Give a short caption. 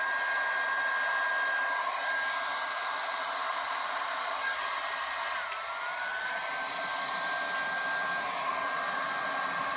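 Electric heat gun running steadily.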